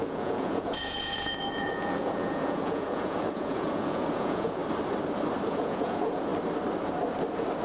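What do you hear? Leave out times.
Cab noise of Class 87 electric locomotive 87033 running at speed: a steady rumble of wheels on rail, heard from inside the cab.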